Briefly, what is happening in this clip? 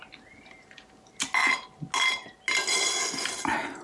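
A person eating noodles with a fork from a bowl: chewing and mouth noises, with sharp clicks of the metal fork against the bowl, in short separate bursts with quiet gaps between.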